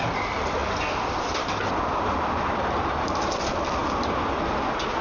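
Steady rushing background noise with a low hum underneath and a few light clicks and knocks.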